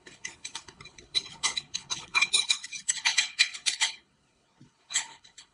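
Metal spoon scraping and tapping against a ceramic plate in a rapid run of sharp ticks as ground chili is scooped off it into the soup, then a brief clink near the end.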